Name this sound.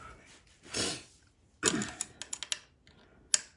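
hand tool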